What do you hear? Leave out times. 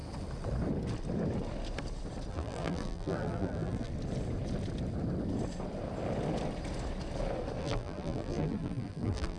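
Downhill mountain bike ridden fast down a trail, with wind buffeting the action-camera microphone and tyres rolling over dirt. Frequent short clicks and rattles come from the bike over the bumps.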